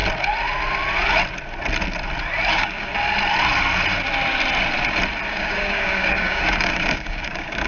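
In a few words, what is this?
RC truck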